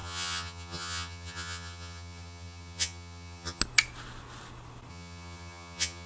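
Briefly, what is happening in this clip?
Arduino-driven relay clicking on and off in a regular pattern.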